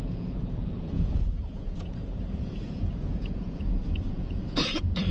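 Steady low road and engine rumble inside a moving Toyota car's cabin, with a brief cough-like burst near the end.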